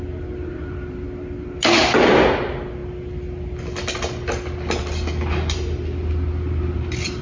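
Compound bow shot off a hand-held thumb release: a sharp snap of the string about one and a half seconds in, then a second loud hit a moment later that dies away. A few light clicks follow as the bow and arrows are handled.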